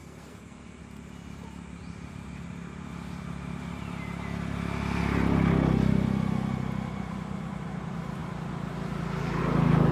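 Two motor vehicles passing by, one after the other. Each engine grows louder, peaks and fades, the first about halfway through and the second about four seconds later.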